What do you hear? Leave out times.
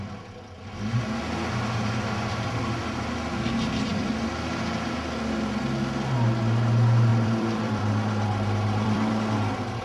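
Praga RN truck's engine running.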